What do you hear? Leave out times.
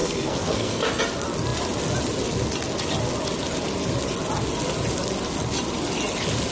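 Aloo tikki potato patties sizzling in shallow oil on a large flat griddle, a steady frying sizzle.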